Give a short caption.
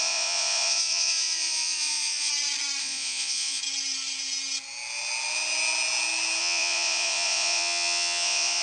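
Dremel rotary tool with a cut-off wheel running at a steady high whine.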